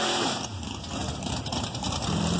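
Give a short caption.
1979 Chevrolet Malibu drag car doing a burnout.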